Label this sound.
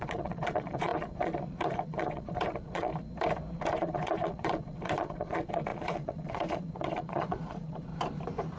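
nut driver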